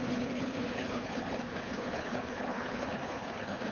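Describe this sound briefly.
A PKP EU07/EP07-class electric locomotive hauling a passenger train past at speed. The sound builds with a low hum as the locomotive goes by.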